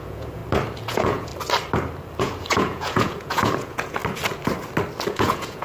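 Basketball dribbled on concrete, a quick, uneven run of bounces, two to three a second, mixed with sneakers scuffing the pavement.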